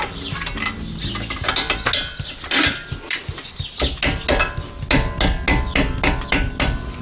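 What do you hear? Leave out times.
Sharp metal taps and clicks from tools working on a Ford Kuga's front brake caliper as the pads and clips are fitted. There are scattered taps.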